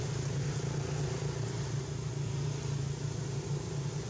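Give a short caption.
A steady low mechanical rumble with a constant hiss over it, like an engine running, with no change in pitch or level.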